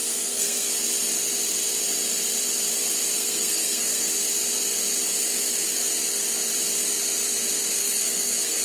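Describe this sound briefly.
TIG welding arc burning steadily as it lays a fillet weld joining 2 mm steel to 5 mm plate at about 100 amps. It is a steady electrical hum with a high whine over a hiss, starting abruptly as the arc is struck.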